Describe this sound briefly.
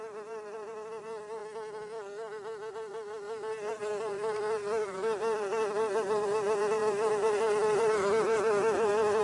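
Flying insect buzzing.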